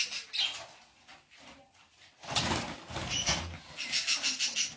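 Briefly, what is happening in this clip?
Small cage birds packed in a wire transport cage fluttering and chirping in short bursts of rapid beats.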